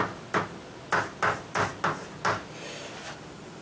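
Chalk writing on a blackboard: a run of about seven sharp taps in the first two and a half seconds, then a faint scratch of chalk about three seconds in.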